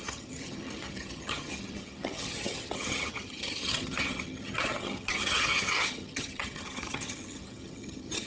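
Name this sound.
hockey stick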